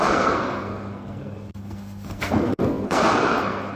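Cricket ball struck by a bat twice, about three seconds apart, each a loud crack that echoes for about a second in the shed. Fainter knocks come just before the second hit.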